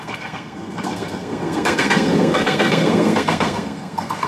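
Diesel locomotive passing close by, its engine rumbling and its wheels clacking over the rail joints. It grows louder to a peak about two seconds in, then fades after about three and a half seconds.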